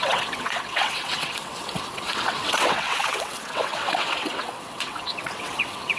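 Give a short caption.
Water splashing and sloshing, with scattered knocks.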